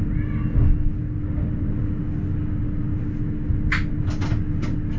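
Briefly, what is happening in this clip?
Inside the driver's cab of a Wynental- und Suhrentalbahn ABe 4/12 'Saphir' light-rail car.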